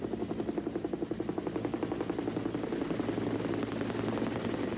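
Sikorsky H-19 helicopter hovering low overhead: its main rotor makes a fast, even chop over the steady drone of its piston engine.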